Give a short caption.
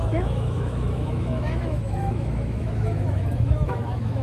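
Busy outdoor street ambience: several people talking over one another, over a steady low rumble of traffic.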